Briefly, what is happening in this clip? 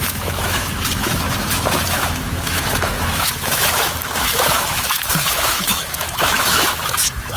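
Front-crawl swimming strokes splashing through pond water.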